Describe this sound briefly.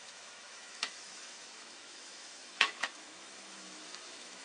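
Sugar and water cooking down into caramel in a nonstick frying pan on a gas stove: a faint steady sizzle with a few scattered sharp pops.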